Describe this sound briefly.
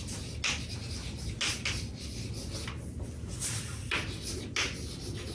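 Chalk writing on a chalkboard.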